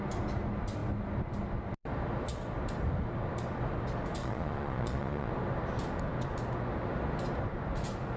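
Steady rumble of an Amtrak diesel locomotive running as it moves slowly through the rail yard, with frequent short sharp ticks over it. The sound cuts out for an instant a little over one and a half seconds in.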